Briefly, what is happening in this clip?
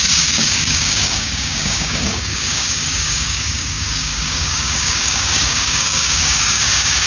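Microace N gauge model train of the 783 series running on the track: a steady high hiss of wheels on rail over a low motor hum, growing and fading as the cars pass.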